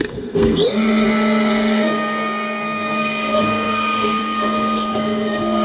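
A Tormach 1100MX CNC mill's spindle spins up about half a second in with a rising whine after a few short clatters. It then runs at a steady speed with a high whine, and flood coolant sprays over the aluminium part.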